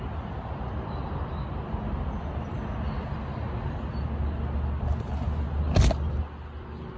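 Ninth-generation Honda Civic Si's 2.4-litre four-cylinder, fitted with an aftermarket downpipe and exhaust, idling with a steady low hum. A single sharp click about six seconds in, after which it is a little quieter.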